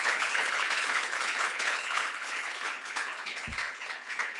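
Audience applauding, dense clapping that slowly thins and fades toward the end. There is a single low thump about three-quarters of the way through.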